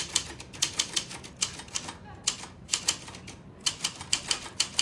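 Typewriter keys clacking in quick irregular runs, broken by short pauses.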